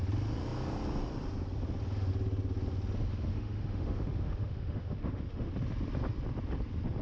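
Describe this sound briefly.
Suzuki Djebel 250XC's single-cylinder engine running as the bike rides along at low speed.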